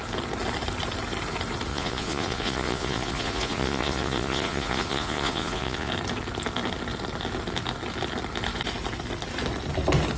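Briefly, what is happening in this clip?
Pork steak and mushrooms simmering in soy sauce in a wok, a steady bubbling sizzle.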